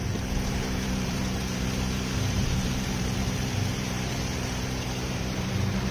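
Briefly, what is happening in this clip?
Wheat grain pouring in a steady stream into a steel hopper, making a continuous hiss over a steady low machine hum.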